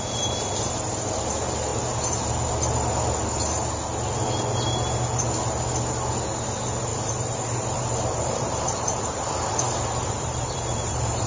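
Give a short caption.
Steady high-pitched trilling of an insect chorus.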